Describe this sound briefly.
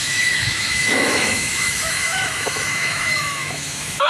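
Cattle mooing: a few calls.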